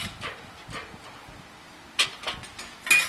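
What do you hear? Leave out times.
Level crossing warning bells ringing as the barriers come down.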